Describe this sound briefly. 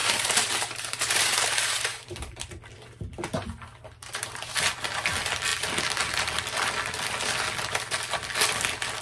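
Crinkling plastic as small packets of diamond-painting drills are handled and slipped into a Ziploc bag.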